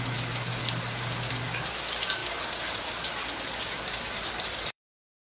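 Heavy rain pouring onto a flooded concrete yard: a steady hiss with the patter of many drops. A low steady hum runs under it for about the first two seconds, and the sound cuts off suddenly about five seconds in.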